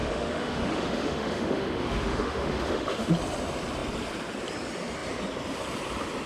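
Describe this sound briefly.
Steady rush of flowing river water mixed with wind buffeting the microphone.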